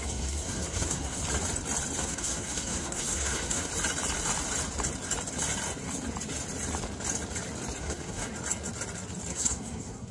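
Shopping cart rolling over a store floor, its wheels and frame making a steady rolling noise through the cart-held camera that eases a little near the end.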